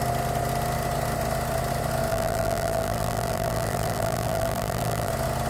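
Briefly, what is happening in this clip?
Motorboat engine running steadily at a constant pitch.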